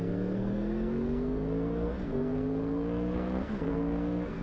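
Yamaha R1 sportbike's inline-four engine accelerating hard, its revs climbing and then dropping sharply at two quick upshifts, about two seconds in and again near four seconds, before holding nearly steady.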